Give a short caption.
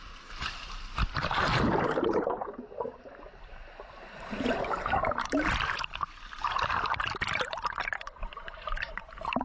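Sea water sloshing and gurgling right against a waterproof action camera held at the waterline, in several uneven surges.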